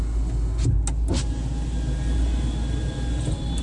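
Power window motors of a new Hyundai Grand i10 Nios running as the glass travels, a steady hum with two switch clicks about a second in. They run without any unusual noise, and the inspection counts the windows as passed.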